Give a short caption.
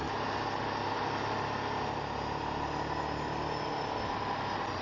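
Four-wheeler ATV engine running while riding on a dirt road.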